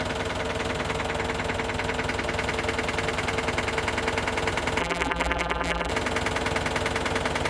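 Washing machine running: a steady hum with a fast, even rhythmic knocking from the drum mechanism, growing a little louder over the first few seconds.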